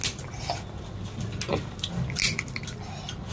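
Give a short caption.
Crab shell cracking as legs and claws are bitten and broken open, with chewing between. Three sharp cracks stand out.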